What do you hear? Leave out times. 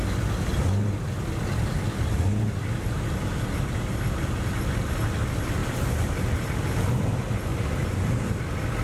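Classic Chevrolet pickup trucks rolling past at walking pace one after another, their engines running with a steady low rumble.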